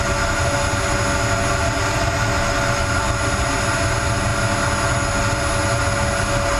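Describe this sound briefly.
Model jet turbine of a radio-controlled Aermacchi MB-339 whining under a steady rush of airflow as it is throttled back to land.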